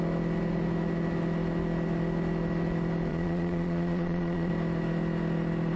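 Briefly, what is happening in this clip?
Yamaha YZF-R3's 321 cc parallel-twin engine through an Akrapovic full-system exhaust, running steadily under way.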